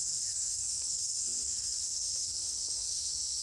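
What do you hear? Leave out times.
A steady, high-pitched chorus of insects buzzing without a break, with a few faint clicks.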